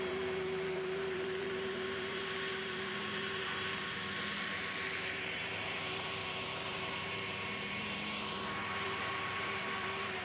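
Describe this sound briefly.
Align T-REX 500 electric RC helicopter hovering: a steady, high-pitched whine of its motor, drive gears and rotor blades.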